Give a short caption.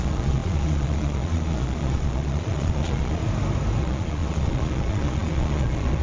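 Classic Chevrolet C10 and GMC pickups rolling slowly past one after another, their engines running at low speed in a steady low drone.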